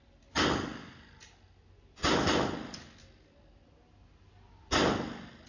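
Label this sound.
gunshot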